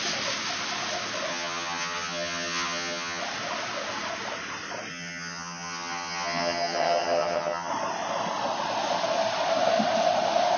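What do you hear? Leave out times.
Paddy threshing machine running under load as straw is fed into it.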